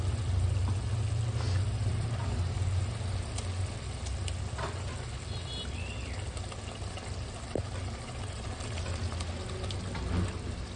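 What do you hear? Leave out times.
Masala gravy bubbling in a metal pan on the stove while raw chicken pieces are dropped into it by hand, over a steady low rumble.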